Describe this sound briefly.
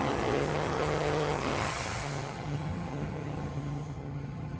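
Twin-turbocharged 454-cubic-inch LS V8 running on an engine dyno.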